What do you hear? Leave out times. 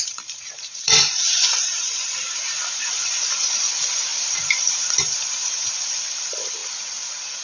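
Diced pork and onions sizzling as they sauté in a nonstick wok, with a spatula scraping and tapping against the pan in quick strokes.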